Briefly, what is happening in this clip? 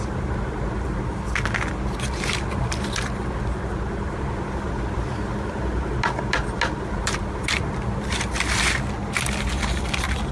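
Dry agarwood (gaharu) chips clicking and rustling against each other and the woven plastic mat as they are handled, in scattered bursts over a steady low background hum.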